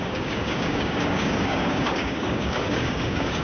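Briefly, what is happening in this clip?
Freight train of hooded steel-coil wagons rolling past at close range. A steady rumble with the dense clatter of wheels over the rails.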